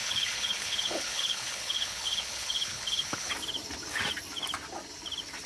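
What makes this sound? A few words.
insects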